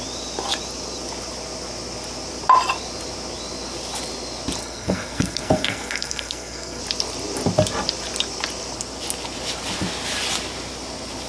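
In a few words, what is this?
batter mixing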